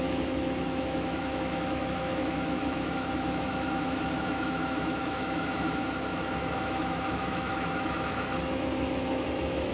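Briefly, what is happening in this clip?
Metal lathe running steadily with a steady whine from its drive and gearing as the chuck spins a steel workpiece.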